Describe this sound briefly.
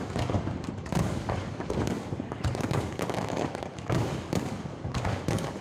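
Many fireworks going off at once.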